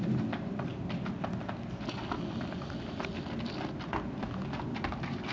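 Giraffes' hooves on packed dirt as they run: an irregular patter of light taps and clops, busiest in the middle, over a low steady rumble.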